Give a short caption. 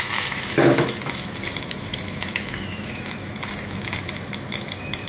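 Hot oil sizzling and crackling as a tempering of mustard seeds, fenugreek, dried red chillies, green chillies and curry leaves fries in a small pan.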